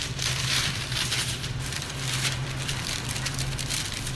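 Rapid crinkling and crackling of wrapping being handled, densest in the first two seconds, over a steady low hum.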